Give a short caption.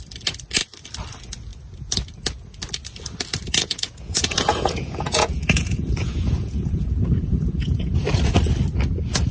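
Close-up eating sounds: chewing, with wooden chopsticks clicking against a small skillet and dish in sharp, irregular clicks.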